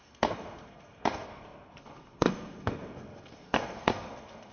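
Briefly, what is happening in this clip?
Fireworks display.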